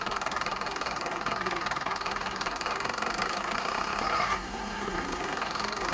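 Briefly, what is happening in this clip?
Mercedes-Benz OM924 LA truck diesel engine idling with a steady diesel clatter.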